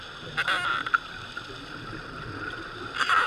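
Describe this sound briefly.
A scuba diver breathing through a regulator, heard underwater.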